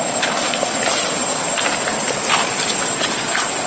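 Scattered small crackles and rustles of dry leaf litter as macaques walk over it. A steady outdoor hiss with a thin high whine runs underneath, and a sharper click comes a little under two seconds in.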